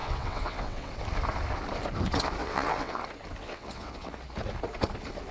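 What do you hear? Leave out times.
Wind buffeting an action-camera microphone as a mountain bike rolls downhill at speed over a dirt and gravel trail.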